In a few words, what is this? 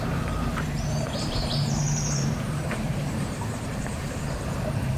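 outdoor ambience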